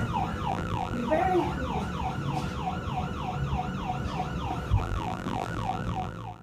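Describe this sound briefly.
Ambulance siren in fast yelp mode.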